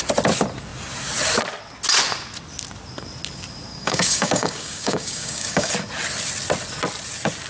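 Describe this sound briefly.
Easton Mako hockey stick shooting pucks off a plastic shooting pad: about eight shots, each a short scraping swish of the blade dragged across the pad ending in a sharp clack of blade on puck.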